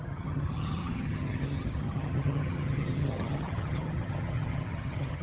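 A motor vehicle's engine running, a low steady hum that grows louder through the middle and eases off near the end.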